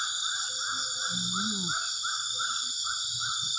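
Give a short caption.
Insect chorus: a steady high-pitched drone.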